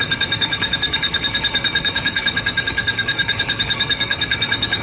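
Lathe turning a metal plate held in the chuck: a steady high-pitched whine from the cut that pulses evenly, about eleven times a second.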